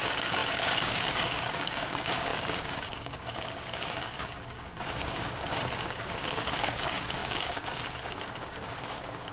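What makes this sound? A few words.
rain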